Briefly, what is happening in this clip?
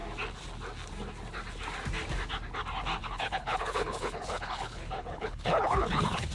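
Dogs panting hard and fast close to the microphone, a German shepherd and a Malinois-type dog during off-leash play.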